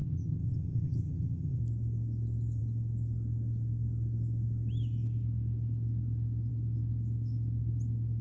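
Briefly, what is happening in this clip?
A steady low hum.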